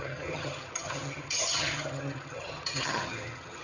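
A spoon scraping and clinking against a steel pot as spaghetti is tossed and mixed, with two sharper knocks about a second and a half and three seconds in, over a steady low hum.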